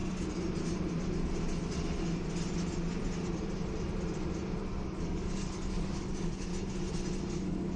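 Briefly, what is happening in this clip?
Inside an Ikarus E94.53 bus under way: the diesel engine's steady drone mixed with road and tyre noise, with occasional short rattles from the cabin fittings.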